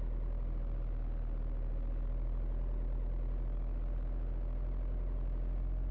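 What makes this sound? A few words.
motor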